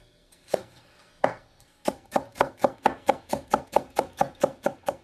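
Kitchen knife chopping celery on a cutting board: three slow, separate chops, then a fast, even run of about seven chops a second from about one and a half seconds in until shortly before the end.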